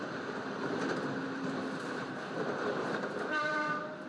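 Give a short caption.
Running noise of a train heard from inside the carriage: a steady rumble and hum.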